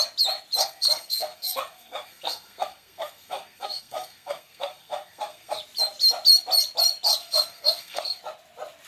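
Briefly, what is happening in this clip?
Birds calling.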